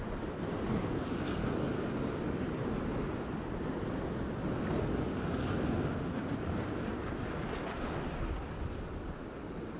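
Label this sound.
ocean waves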